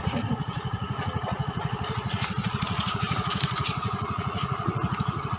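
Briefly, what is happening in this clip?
A small engine idling steadily, with a rapid, even low throb and a faint steady whine above it.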